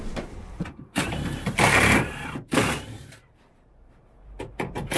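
A small motor running in two bursts, the longer one about a second and a half, then a pause and a few sharp clicks near the end.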